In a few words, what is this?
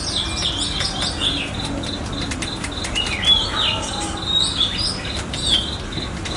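bird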